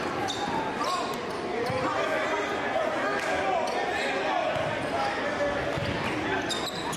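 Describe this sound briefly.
A basketball being dribbled on a hardwood gym floor under the steady noise of a crowd shouting and chattering, all echoing in the hall, with scattered knocks of the ball throughout.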